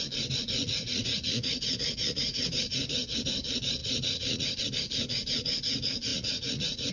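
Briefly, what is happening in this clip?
Steel scrub plane iron rubbed back and forth on the coarse side of a Norton oilstone lubricated with WD-40, in a rapid, even run of gritty strokes.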